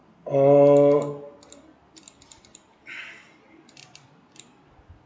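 Light clicking of a computer mouse and keyboard, a string of short sharp clicks through the whole stretch. About half a second in, a man makes a loud, drawn-out vocal sound at one steady pitch for about a second.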